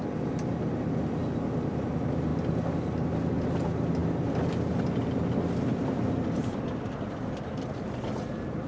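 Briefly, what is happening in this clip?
Pickup truck heard from inside the cab, driving slowly on a gravel road: a steady engine and tyre rumble with scattered faint clicks.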